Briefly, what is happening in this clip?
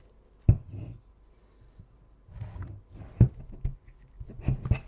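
A folding knife cutting and scraping at the plastic shrink-wrap on a mounted board-game map board, with scattered clicks and two sharp knocks as the board and knife are handled.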